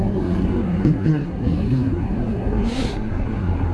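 Can-Am Ryker 900's three-cylinder Rotax engine running at a steady cruise, its pitch holding even, with wind noise rumbling on the microphone. A short hiss comes about three seconds in.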